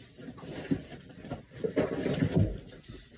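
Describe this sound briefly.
Rustling and knocking of small toiletry items being handled close to the microphone.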